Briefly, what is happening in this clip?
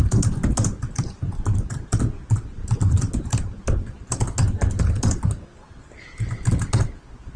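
Typing on a computer keyboard: a few scattered key presses.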